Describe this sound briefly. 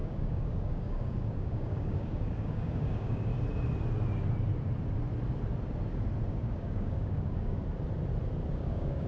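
Busy city road traffic: a steady low rumble of car engines and tyres passing.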